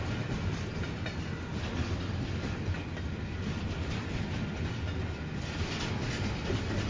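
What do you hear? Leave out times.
Double-stack intermodal container train's well cars rolling past, a steady rumble of wheels on rail with scattered clacks.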